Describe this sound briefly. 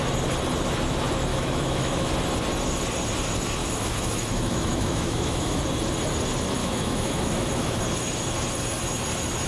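Loud, steady machinery noise of a ship's engine room with its diesel engines running: a dense, unbroken drone with a few thin steady high whines on top.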